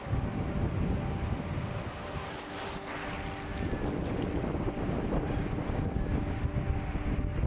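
Sea surf breaking and washing up over a sandy beach, foaming water swirling in the shallows, with strong wind buffeting the microphone.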